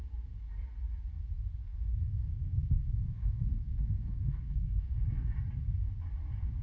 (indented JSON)
{
  "title": "metallic bridge railings, Lithuania",
  "date": "2016-08-19 12:10:00",
  "description": "metallic railings of the bridge recorded with contact microphones",
  "latitude": "55.61",
  "longitude": "25.48",
  "altitude": "87",
  "timezone": "Europe/Vilnius"
}